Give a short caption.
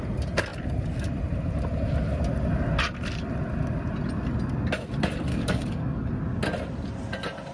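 A loud, steady low rumble of running machinery with scattered sharp knocks and clatter.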